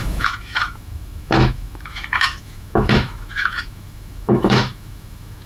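Polymer grip panels and backstrap of a Heckler & Koch P30 pistol being unclipped from the frame and laid on a table: faint rustling and small clicks, with three sharper knocks at about one and a half, three and four and a half seconds in.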